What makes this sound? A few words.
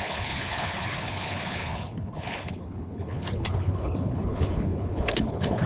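fishing reel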